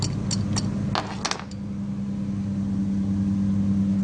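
Small metallic clicks and ticks as a float pin is pushed with a pointed tool through the float hinge of a Kohler K-series carburetor: a run of light ticks, then two sharper clicks about a second in. A steady low hum underneath.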